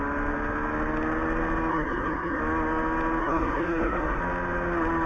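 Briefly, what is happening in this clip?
Sport bike engine at road speed, heard from a camera mounted on the bike, its pitch rising and falling with the throttle through the bends.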